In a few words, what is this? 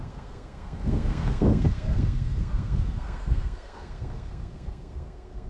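dog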